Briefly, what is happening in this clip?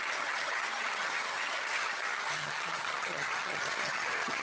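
Audience applauding, a steady patter of many hands clapping.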